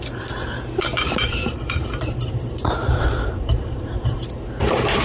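Beaded costume jewelry clicking and clinking as it is handled: a few light, scattered clicks, the loudest near the end.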